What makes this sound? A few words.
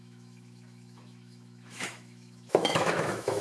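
plastic bag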